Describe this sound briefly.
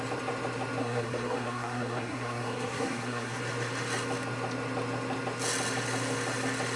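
Metal lathe running at a steady speed, its motor and gearing giving a constant hum, while the tool is fed into a part turning in the chuck.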